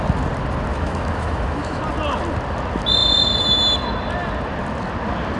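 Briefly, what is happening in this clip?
Field sound of a football match: distant players' shouts over a steady outdoor background.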